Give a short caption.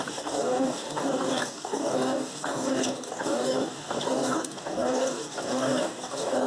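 Electrolux Turbo Limpeza 8 kg top-loading washing machine agitating a full tub of water and clothes.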